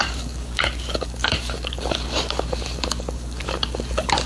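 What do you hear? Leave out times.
A Doberman chewing and nibbling close to the microphone: irregular sharp clicks and snaps of its teeth throughout.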